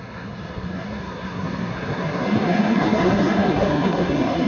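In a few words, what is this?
passenger train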